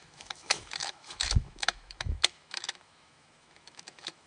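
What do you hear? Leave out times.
Metallic clicks and clacks of a scoped hunting rifle being unloaded.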